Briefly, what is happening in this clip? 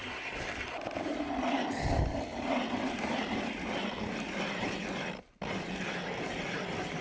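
Hand-cranked ice auger grinding through about 20 cm of pond ice, a steady scraping of the blades on ice.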